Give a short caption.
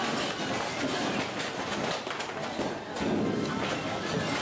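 Supermarket shelving and stock rattling and clattering without a break as the building shakes in an earthquake, with many small knocks of goods shifting and falling, over a low rumble.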